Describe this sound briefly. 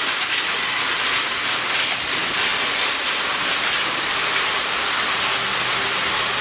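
Frozen-bean packing line with a multihead weigher and conveyors running: a steady, loud factory din with a constant low hum and a dense rattle of machinery.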